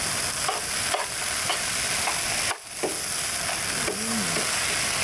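Chopped sausage, maize, peas and greens sizzling in a hot frying pan as they are stirred, with small clicks and scrapes of the utensil against the pan. The sound dips briefly about three seconds in.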